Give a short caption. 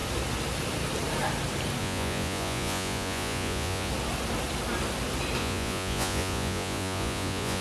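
Steady hiss of a large indoor badminton hall's ambience, with a low hum underneath and a few sharp clicks of rackets striking a shuttlecock.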